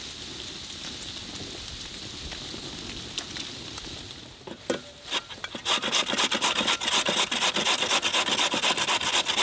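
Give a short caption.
Potato being grated on a metal box grater into an enamel bowl.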